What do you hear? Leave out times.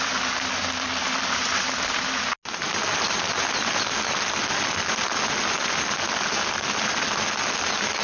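Rain pattering on a tent's fabric fly: a steady hiss of many small drop ticks, swelling louder a couple of times in the latter part.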